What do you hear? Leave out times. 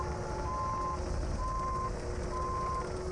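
Cat 306 mini excavator's diesel engine running under load.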